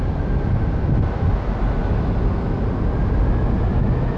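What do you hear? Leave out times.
Street traffic noise with a passing vehicle.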